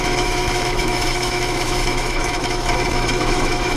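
Drill press running steadily with an even motor hum, its bit boring into a carved wooden lure body.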